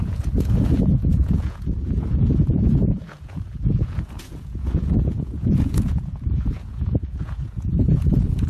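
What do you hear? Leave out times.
Wind buffeting the microphone in irregular low rumbles, with footsteps crunching and brushing through dry sagebrush and twigs as the camera is carried low.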